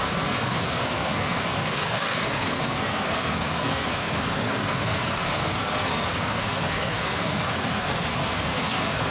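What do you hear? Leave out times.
Steady hiss of running water. Now and then a light knock sounds as bamboo strips are handled.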